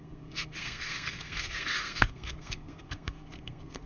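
A book page being turned: a papery rustle of about a second and a half ending in a sharp snap about two seconds in, followed by a few light clicks.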